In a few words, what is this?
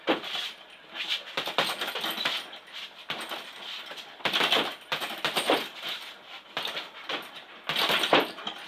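punching bag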